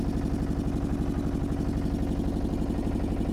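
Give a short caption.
Motorboat engine running steadily at a constant speed, an even pulsing hum that does not change throughout.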